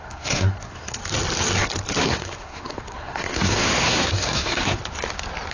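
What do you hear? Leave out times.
Masking tape and masking paper being peeled off a shed vent and crumpled by hand, in irregular short bursts of tearing and rustling.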